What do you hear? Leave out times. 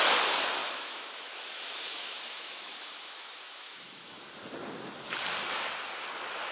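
Small waves breaking and washing up a sandy beach.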